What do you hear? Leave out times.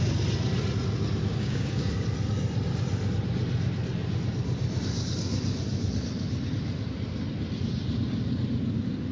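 Heavy freight train passing close by.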